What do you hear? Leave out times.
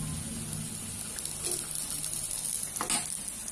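Hot oil sizzling steadily in a deep frying pan as fried lauz (flour-and-semolina sweet biscuits) are lifted out with a wire skimmer.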